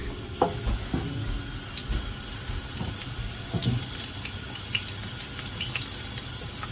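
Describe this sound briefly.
Red and white onions frying in hot oil in a cooking pot: a steady sizzle with fine crackles.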